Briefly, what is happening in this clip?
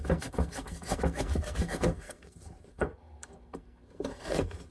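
Long cardboard shipping box being handled and worked open: a knock.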